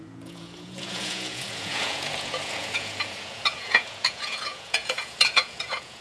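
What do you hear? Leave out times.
Chopped nopales sizzling as they hit hot oil in a clay cazuela.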